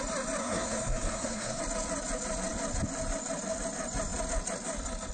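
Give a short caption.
Brushed 550-size electric motor and gear drivetrain of a 1/10 scale RC rock crawler whining as it crawls along, its pitch wavering with the throttle.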